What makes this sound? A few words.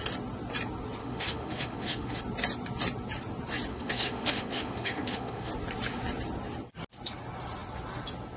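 spoon on tray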